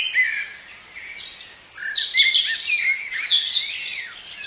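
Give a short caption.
Several birds chirping and singing: quick, high chirps and trills that come in bursts, with a few short lulls between them.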